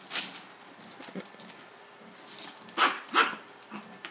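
Small dog barking: a short bark just after the start, then two sharp barks in quick succession about three seconds in.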